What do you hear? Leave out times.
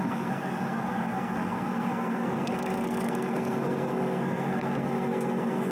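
Boat engine running steadily, a constant hum with a few faint ticks over it.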